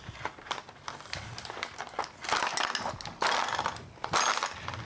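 Clear plastic blister packaging crackling and crinkling, with irregular sharp clicks and snaps, as small parts of a miniature replica gun kit are pried out of their moulded tray.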